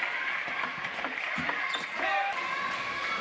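Table tennis ball clicking off the table and bats in a rally, heard over a steady murmur of crowd voices in an arena.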